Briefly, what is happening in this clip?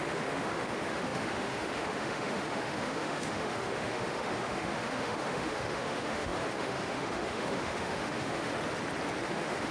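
A river rushing over rocks, a steady even rush of flowing water.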